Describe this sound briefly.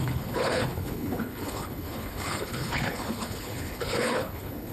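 Rope rasping over the edge of a stone parapet as a bucket is hauled up hand over hand.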